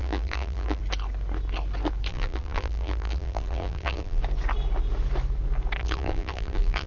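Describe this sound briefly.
Close-up chewing and crunching on raw leafy vegetables with rice, with wet mouth sounds and small clicks, in a few louder crunchy stretches. A steady low hum runs underneath.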